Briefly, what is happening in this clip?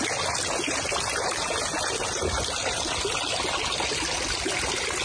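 Several thin water jets arcing into a shallow brick-lined garden water channel, splashing steadily into the standing water.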